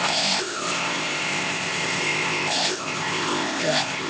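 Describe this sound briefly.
Tuned two-stroke scooter engine (Polini Evo 1 cylinder, 24 mm Dellorto carburettor, Polini For Race expansion exhaust) screaming at high revs under load on a rolling-road dyno.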